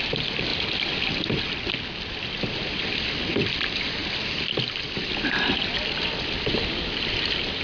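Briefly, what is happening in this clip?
Sea water lapping and splashing around a kayak hull, with irregular small slaps and drips from paddle strokes.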